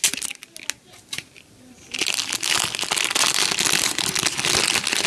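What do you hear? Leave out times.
Thin clear plastic bag crinkling as it is unwrapped by hand.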